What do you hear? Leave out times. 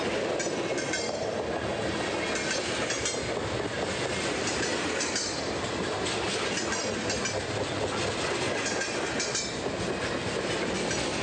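A freight train's cars rolling past at close range: a steady loud rumble of steel wheels on rail, with the wheels clicking over the track in repeated groups as each car's trucks pass.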